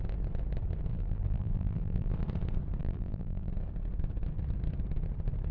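Falcon Heavy rocket's 27 Merlin engines during ascent: a deep, steady rumble shot through with rapid crackling.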